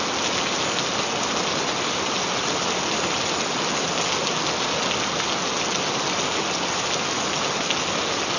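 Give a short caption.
Heavy rain falling steadily, a dense even hiss with individual drops ticking through it.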